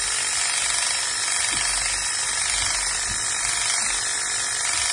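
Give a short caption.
Electric pet clippers running steadily as they shave the fur around a crusted hot spot on a dog's head.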